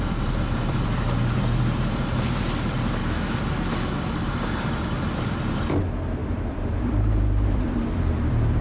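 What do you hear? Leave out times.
Taxi cab interior while driving.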